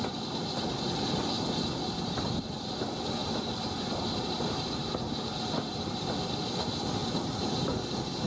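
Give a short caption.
Steam train hauled by a BR Standard Class 4 2-6-4T tank engine running along the line, heard from the carriage right behind the locomotive: a steady rumble of wheels on rail with clickety-clack and a steady high hiss over it.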